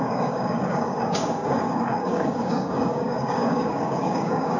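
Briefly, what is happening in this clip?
A steady low rumbling noise with no clear pitch, holding an even level.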